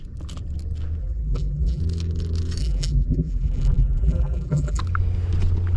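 Scrapes, knocks and rattles of gear being handled on a fishing kayak while a hooked largemouth bass is landed. Under them, a steady low hum starts about one and a half seconds in.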